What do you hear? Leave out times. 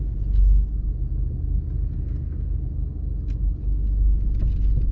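Car driving on city streets: a steady low road rumble with a faint hum, and several brief swells of hiss from passing traffic and tyres.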